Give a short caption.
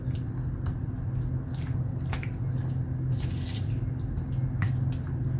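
Wet squelching and small clicks of a spoon stirring raw chicken wings through thick, moist curry spice paste in a stone mortar.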